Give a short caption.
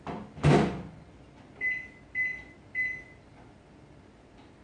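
Panasonic inverter microwave oven being loaded and set: a couple of knocks.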